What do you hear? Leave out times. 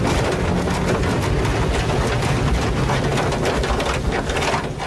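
Car engine running hard as the car ploughs through tall maize, stalks knocking and scraping against the bodywork in a dense rattling noise.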